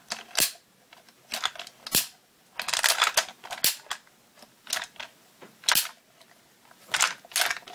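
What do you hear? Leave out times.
A Butler Creek 10/22 magazine loader feeding .22LR rounds one at a time into a Ruger 10/22 rotary magazine.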